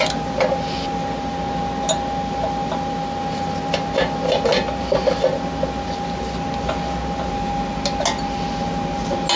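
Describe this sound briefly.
Scattered metallic clinks and taps from bolting a sheet-metal chuck guard onto a CNC lathe's spindle face.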